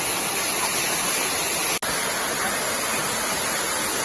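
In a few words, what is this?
waterfall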